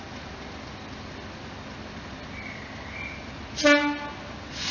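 Class 37 diesel locomotive's horn giving one short toot about four seconds in, the loudest sound, over the low steady rumble of the approaching locomotive. A hiss starts near the end.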